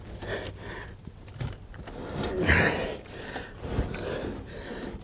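A man breathing hard with effort as he wrestles a heavy 100-pound coil of baling wire, loudest about two seconds in, with light clicks and scrapes from the wire.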